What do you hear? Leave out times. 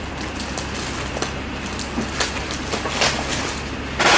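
Scattered faint clicks and taps.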